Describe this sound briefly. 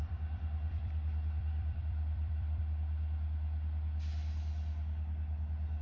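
Diesel freight train running close by.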